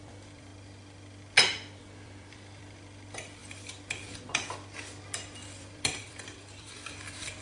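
Metal fork scraping and tapping on a ceramic plate, mixing sugar moistened with a little anise water. A single sharp clink comes about one and a half seconds in, and a run of small scrapes and clinks follows from about three and a half seconds on.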